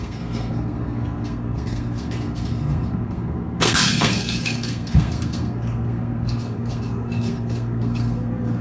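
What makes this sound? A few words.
slingshot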